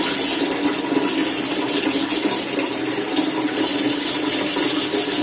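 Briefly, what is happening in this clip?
Grated coconut and jaggery mixture sizzling and bubbling steadily in a non-stick frying pan on an induction cooker over low-medium heat.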